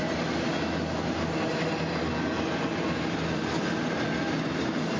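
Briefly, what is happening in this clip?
Double-stack container train's well cars rolling past at close range: a steady rumble and clatter of steel wheels on the rails.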